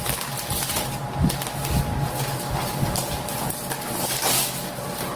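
Gift-wrapping paper rustling and crinkling as it is pulled and torn off a long cardboard box by hand, with irregular louder crackles, over a steady low hum.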